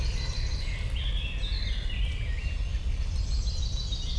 Sielsian Park, Chorzów, Siemianowice - park ambience /w light rain
Śląski Park Kultury, Silesian Park, ambience within park, deep drone from rush hour traffic far away, a few cyclists passing by
(Sony PCM D50, DPA4060)
Chorzów, Poland